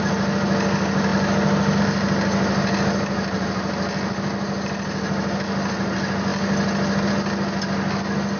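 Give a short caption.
Massey Ferguson Dynashift tractor's diesel engine running steadily under load while pulling a mouldboard plough through the soil, heard from inside the cab. A steady high whine sits over the engine note.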